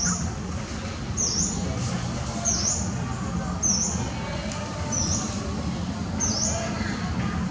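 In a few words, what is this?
bird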